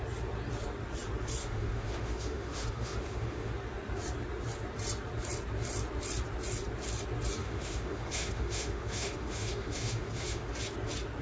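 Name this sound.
safety razor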